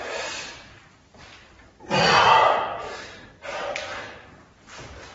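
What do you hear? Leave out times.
A man breathing hard with effort while hanging under a load before a weighted pull-up.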